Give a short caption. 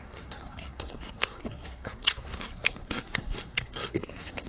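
Close-miked mouth sounds of eating: wet chewing of sticky sauced boneless fried chicken and crisp crunching of pickled radish cubes, with many small sharp bites.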